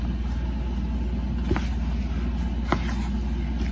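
Hands kneading masa dough in a plastic bowl, with two short knocks about two and three seconds in, over a steady low hum.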